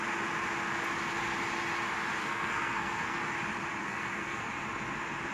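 Steady road and engine noise of a car cruising on a highway, heard from inside the cabin, with a thin steady hum that fades out near the end.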